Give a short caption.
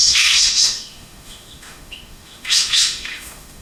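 Caged jenggot mini songbird singing.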